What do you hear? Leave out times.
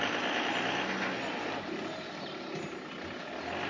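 Tow vehicle's engine running at low revs while it slowly manoeuvres a caravan.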